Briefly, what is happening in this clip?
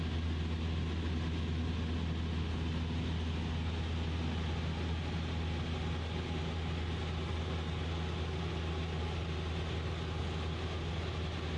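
Cessna 172's piston engine and propeller droning steadily in flight, heard from inside the cabin with a strong low hum and a rushing wash of noise.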